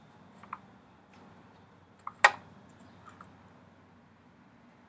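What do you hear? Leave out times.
A few short, sharp clicks as the dipstick is pulled from and pushed back into the oil fill tube of a Briggs & Stratton lawn mower engine.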